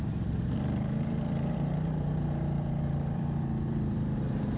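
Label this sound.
ATV engine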